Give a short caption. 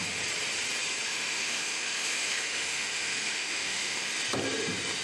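Drawer-slide guide roll forming machine running with its hydraulic power unit: a steady mechanical whirr with several steady high tones.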